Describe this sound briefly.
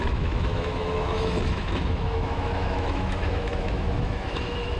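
A motor vehicle's engine passing on the road.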